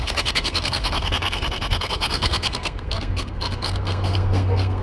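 Plastic ruler edge scraped rapidly against chain-link fence wire, shaving the plastic into a deckle edge. The rasping strokes come about seven a second and thin out about three seconds in. A low hum comes up near the end.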